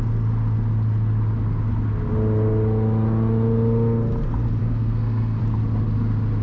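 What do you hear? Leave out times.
Turbocharged Scion FR-S flat-four engine through a custom titanium center-exit exhaust, with a deep note, pulling through the gears.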